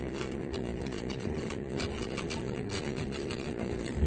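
Pen scratching across paper as a word is written, faint and continuous, with a soft low bump near the end.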